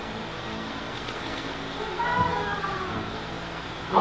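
A faint high-pitched voice with a wavering, gliding pitch, about two seconds in, over a steady low room hum.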